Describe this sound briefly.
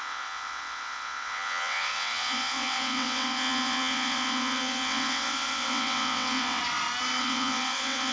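Dremel rotary tool with a small sanding disc, whining at high speed as it grinds inside a tub faucet's valve-stem hole to clean buildup off the threads.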